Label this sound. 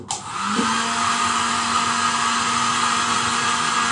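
hair dryer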